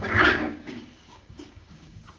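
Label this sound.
dog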